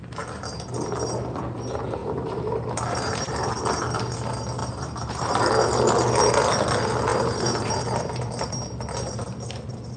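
Kittens scuffing and scratching inside a plastic cat play bowl with a cardboard scratch pad and ball track, loudest a little past the middle.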